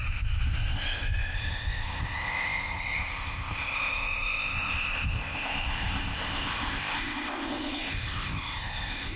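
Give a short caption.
Compass Atom 6HV electric RC helicopter, driven by a Kontronik Pyro 30-12 brushless motor, spooling up.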